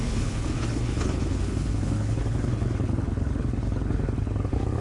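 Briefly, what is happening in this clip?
Husqvarna Nuda 900's parallel-twin engine under way, accelerating through the gears.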